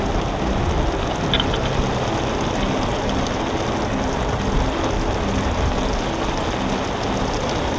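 Water from a garden hose spraying onto a stretched tarp rain catcher, a steady pattering like heavy rain, with a brief click about one and a half seconds in.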